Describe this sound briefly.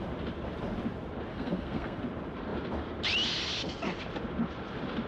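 Steady rumble of a train running, heard from inside a compartment.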